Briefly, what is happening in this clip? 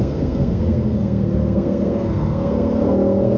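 2020 Shelby GT500's supercharged 5.2-litre V8 pulling hard under full throttle on a racetrack, its revs climbing steadily.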